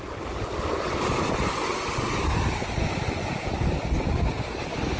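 Wind buffeting the microphone with an irregular rumble, over a steady wash of surf.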